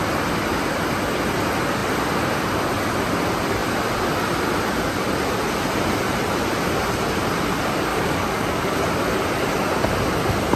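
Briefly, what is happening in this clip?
Heavy rain falling steadily, an even rushing hiss.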